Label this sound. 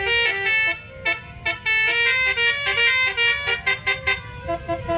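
bus horn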